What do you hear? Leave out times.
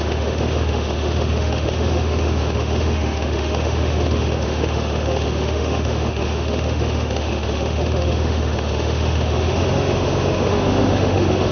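Corvair air-cooled flat-six aircraft engine running steadily on its first run, turning the propeller directly.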